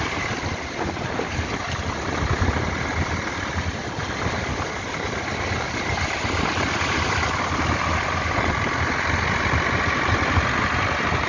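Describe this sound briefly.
Blue Ford farm tractor's engine running in the shallows, mixed with waves washing in and wind buffeting the microphone.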